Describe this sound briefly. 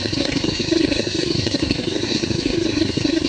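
Dirt bike engine running under way on a trail, heard from a camera mounted on the bike, its note rising and falling with the throttle.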